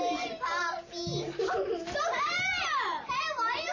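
Young children talking and calling out in high voices, with short pauses between phrases.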